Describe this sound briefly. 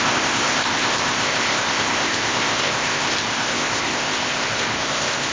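Steady rain falling on wet pebble-studded concrete pavement: an even, unbroken hiss of drops hitting the surface.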